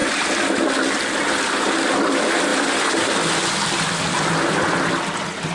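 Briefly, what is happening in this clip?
Victorian Shanks 'Reliable' cast iron cistern flushing.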